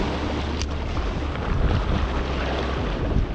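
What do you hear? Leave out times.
Sea waves washing and splashing over a rocky shoreline, with wind buffeting the microphone.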